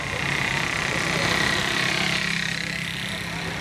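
Busy street ambience of traffic and crowd voices, with a vehicle swelling past around the middle.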